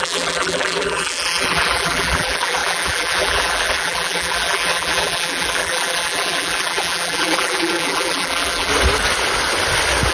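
A dense shoal of farmed fish splashing and churning at a pond's surface in a feeding frenzy as feed is thrown in, a steady splashing hiss. The splashing swells louder about one and a half seconds in.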